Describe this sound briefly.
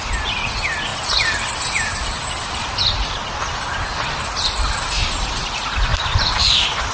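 Woodland birds singing and calling, with many short chirps and brief call notes scattered throughout over a steady low background rumble.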